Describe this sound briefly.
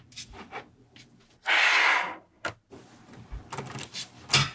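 Small metal magnetic balls clicking sharply as they snap onto one another, in quick irregular runs. Several longer rattling bursts come as many balls shift and roll against each other at once.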